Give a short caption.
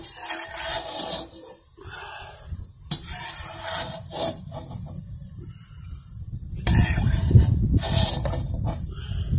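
A metal utensil scraping and clinking against the plov cauldron of hot oil in irregular strokes, with a low rumble under the busier middle stretch.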